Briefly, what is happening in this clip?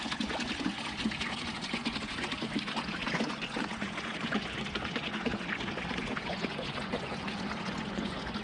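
Boulder fountain: water welling up around the base of a large upright stone into a round basin and spilling down a rocky channel, a steady splashing trickle.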